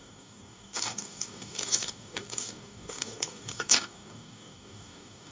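Crisp rustling and clicking from fly-tying materials and tools being handled at the bench. It comes in a cluster of short bursts lasting about three seconds and ends in one sharp click.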